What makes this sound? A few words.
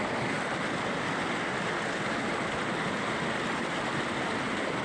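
waterfall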